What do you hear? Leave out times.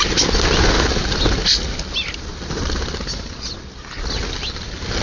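A flock of common starlings jostling at a ground feeder: wings flapping and a jumble of short squeaky calls and whistles.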